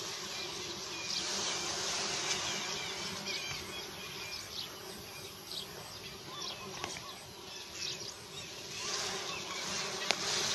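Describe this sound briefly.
A cluster of wild honey bees on their exposed comb, buzzing together in a steady, low hum.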